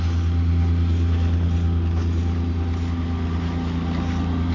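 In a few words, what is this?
ride-on mower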